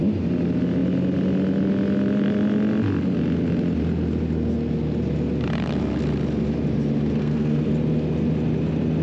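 Motorcycle engine pulling under acceleration, its pitch rising for about three seconds, then dropping with a gear change and running on steadily. A brief burst of noise about five and a half seconds in.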